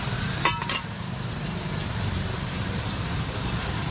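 Steady low rumble of road traffic on a busy street, with two short sharp clicks close together under a second in.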